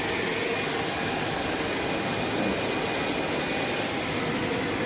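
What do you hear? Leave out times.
Spiral vacuum-cleaner hose extrusion line running: a steady mechanical hiss and hum from its motors.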